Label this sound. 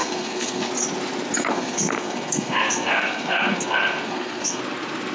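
animal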